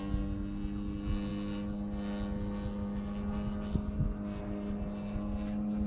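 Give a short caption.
Radio-controlled model aircraft engine running at a steady speed, one constant buzzing tone with its overtones and no change in pitch.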